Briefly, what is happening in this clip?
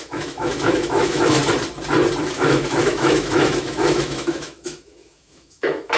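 Motor-driven sewing machine stitching a seam through blouse fabric.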